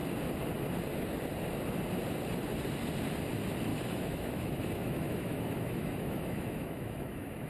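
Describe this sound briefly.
Steady, loud rush of airflow buffeting the microphone of a camera mounted on a tandem hang glider in gliding flight.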